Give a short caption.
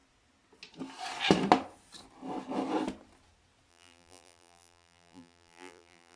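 A computer power supply's metal case being handled, slid and turned on a tabletop: several bursts of scraping and rubbing with sharp knocks.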